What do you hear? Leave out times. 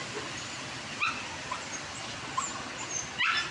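Small fluffy spitz-type dog giving short, high yips and barks in small groups.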